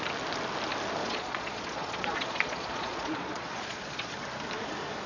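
Battered food deep-frying in hot oil: a steady sizzle with scattered small crackles and pops.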